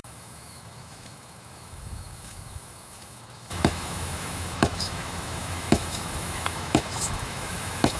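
A hammer pounding a wooden branch stake into sandy ground: five sharp blows about a second apart, starting about three and a half seconds in.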